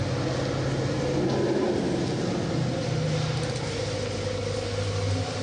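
Asian elephants rumbling: long, deep, steady calls that overlap, fading about five seconds in.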